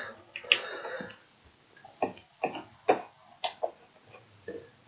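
About half a dozen sharp computer mouse clicks at irregular spacing, after a soft rustle at the start.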